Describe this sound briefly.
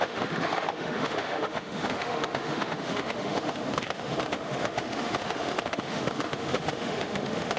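Skateboard wheels rolling over concrete pavement, with many sharp clacks of the board striking the ground.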